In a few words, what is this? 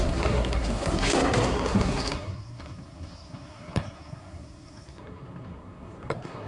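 crowd footsteps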